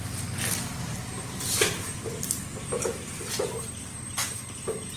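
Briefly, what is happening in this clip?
Light knocks and small splashes as a live red tilapia is handled and put into a plastic jar of water, over a steady low hum from the fish tank's pump or filter and a faint high whine.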